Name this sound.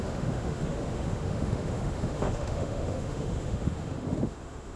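wind noise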